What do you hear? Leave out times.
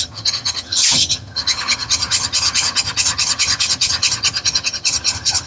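An eraser rubbing back and forth on a coloring-book page in quick, even strokes, lifting the pencil sketch from under freshly dried fine-liner ink.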